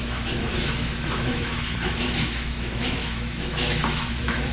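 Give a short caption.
A few light clicks and taps of a knife and fingers working floured dough on a countertop.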